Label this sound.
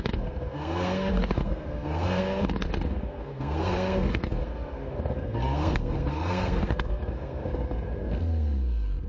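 car exhaust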